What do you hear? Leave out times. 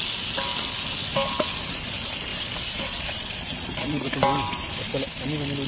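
Chicken leg pieces deep-frying in hot oil in a wide pan, a steady sizzling hiss throughout.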